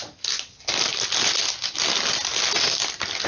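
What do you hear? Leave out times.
Plastic packaging crinkling and rustling as it is handled and unwrapped.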